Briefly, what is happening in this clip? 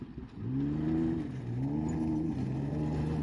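Ford Ranger prerunner truck's engine revving hard while driving on dirt.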